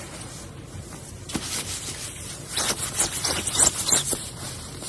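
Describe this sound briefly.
A new Allergy Care comforter being handled and squeezed by hand.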